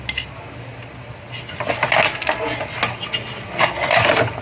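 Knocks and clatter of a circuit board, tools and wires being handled and set down on a hard workbench, in two busier spells about two and four seconds in, over a faint steady low hum.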